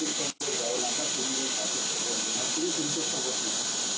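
Steady recording hiss with faint, indistinct voices underneath. The sound cuts out completely for a split second about half a second in.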